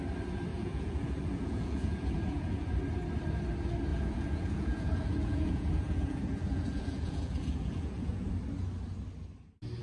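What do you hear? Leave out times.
Train running on the rails and growing louder as it comes near.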